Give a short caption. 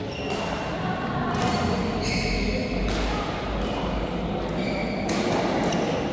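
Badminton rally.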